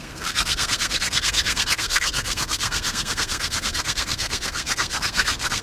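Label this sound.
tinder scraping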